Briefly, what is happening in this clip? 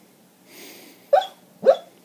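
A border collie barking in her sleep during a nightmare: about a dozen short, sharp yips, several in quick pairs, with soft breathy huffs between them.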